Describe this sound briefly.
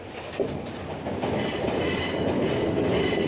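Train rolling in.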